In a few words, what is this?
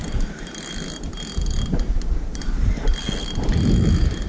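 fishing reel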